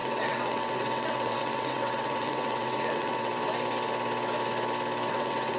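Film projector running, its film-advance mechanism clattering rapidly and evenly, with a steady tone underneath.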